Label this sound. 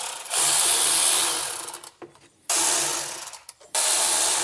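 cordless ratchet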